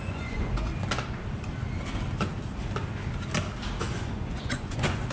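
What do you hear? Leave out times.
Café room noise: a steady low hum with scattered clinks and knocks and murmuring voices in the background.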